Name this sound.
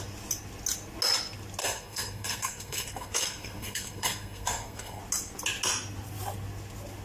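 utensil on bowl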